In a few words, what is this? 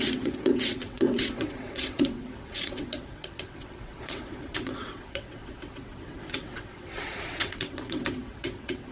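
socket ratchet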